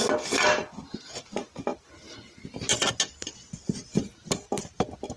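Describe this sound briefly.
Hands handling small hard parts on a workbench.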